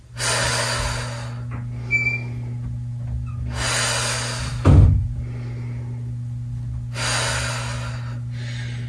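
Heavy, drawn-out breaths of a person exercising, three long breaths about three and a half seconds apart, in time with slow dumbbell pullovers. A single sharp thump near the middle is the loudest sound, and a steady low hum runs underneath.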